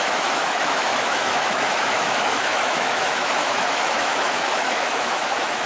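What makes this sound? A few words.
water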